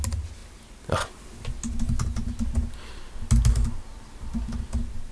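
Typing on a computer keyboard: irregular key clicks as a word is typed, mistyped and corrected with the backspace key.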